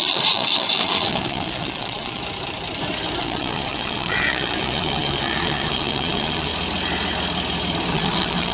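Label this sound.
tractor engine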